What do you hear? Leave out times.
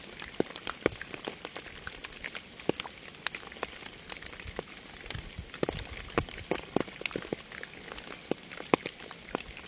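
Rain falling: a steady hiss made of many separate drop impacts landing at irregular intervals.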